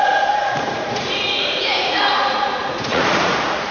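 A single loud thud on the wrestling ring mat about three seconds in, ringing briefly in a large hall, over people's shouting voices.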